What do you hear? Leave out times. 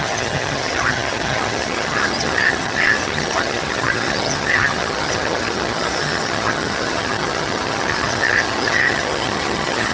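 A river running steadily.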